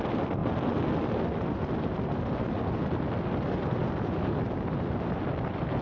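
Steady wind noise on the microphone on the open deck of a ferry under way, an even rushing that reaches down into a low rumble.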